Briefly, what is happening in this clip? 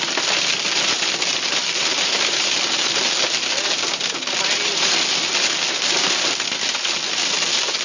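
Heavy rain pelting a car, heard from inside the cabin: a steady, dense hiss of countless small impacts that holds unbroken throughout.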